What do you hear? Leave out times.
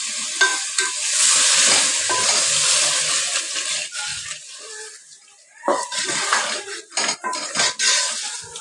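Water poured into a hot aluminium pot of spiced mutton masala.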